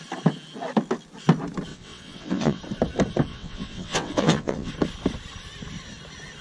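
A run of irregular knocks and clatters from rods, reel and gear being handled on a fishing kayak, busiest in the middle seconds.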